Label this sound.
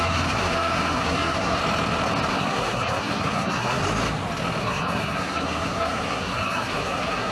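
diesel engine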